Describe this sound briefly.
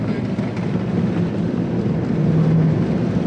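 Cabin noise of a 2002 Jeep Wrangler TJ on the move: steady engine drone with road and wind noise.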